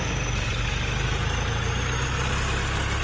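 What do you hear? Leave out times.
Hoa Mai logging truck's diesel engine running steadily at low revs with the rear wheels in deep mud.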